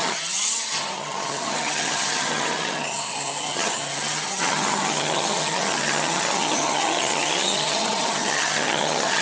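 Several large-scale RC buggies' small two-stroke petrol engines buzzing together, revving up and down so that their pitches rise and fall over one another as the cars race around the track.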